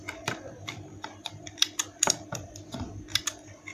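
Irregular sharp plastic clicks and taps, several a second, as a hand works the trigger and trigger-lock button of a corded hand drill that is not running.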